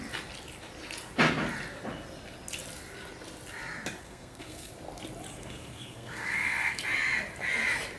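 Fingers mixing rice and curry on a steel plate, with a sharp click about one and a half seconds in. Near the end a crow caws three times in a row.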